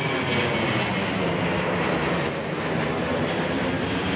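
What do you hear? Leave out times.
Twin-engine jet airliner flying low overhead.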